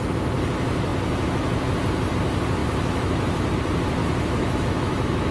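Steady, loud drone of running ship's engine-room machinery, with a short high click just after the start.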